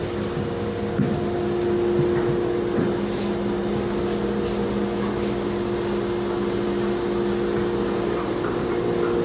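Steady electrical hum made of several constant tones, with a single sharp knock about a second in.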